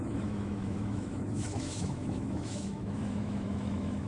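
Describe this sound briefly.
XCMG XE215C crawler excavator's diesel engine running steadily under hydraulic load as it digs, swings and dumps gravel.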